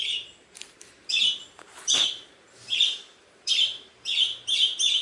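Wooden spatula scraping across a nonstick kadai as a simmering masala gravy is stirred: about ten short, squeaky scrapes, coming faster toward the end.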